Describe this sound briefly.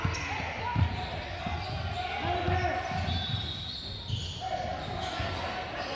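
A basketball game on a hardwood gym floor: the ball bounces and dribbles, sneakers give brief high squeaks several times, and players and spectators shout, all echoing in the large hall.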